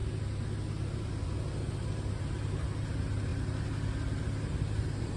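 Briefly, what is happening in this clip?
Porsche 911 Carrera S 3.8-litre flat-six with sport exhaust idling steadily, heard from inside the cabin as a low, even hum.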